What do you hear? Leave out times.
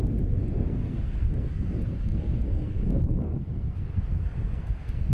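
Wind buffeting the microphone outdoors, a steady low rumble that rises and falls slightly.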